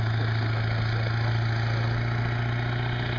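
A vehicle engine running with a steady low hum: the tow vehicle hauling a keelboat on its trailer up the launch ramp.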